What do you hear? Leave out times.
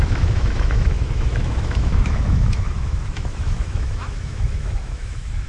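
Wind buffeting the action camera's microphone, with tyre rumble and clatter from a mountain bike riding down a dirt trail.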